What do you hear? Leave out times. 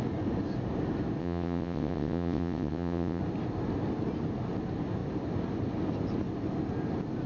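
Steady cabin noise inside an Airbus A319 airliner descending on approach: the underwing jet engine and rushing air heard from a window seat beside the wing, an even low rumble.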